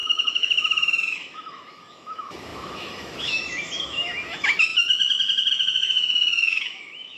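Black-rumped flameback woodpecker calling twice, each call a fast trill of sharp repeated notes lasting one to two seconds, the second starting about four and a half seconds in. Softer chirps of other birds come in between.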